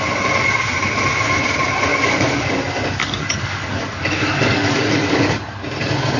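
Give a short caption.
Wood lathe spinning a hardwood spindle while a flat steel scraper cuts into it, with a steady low motor hum under the cutting noise.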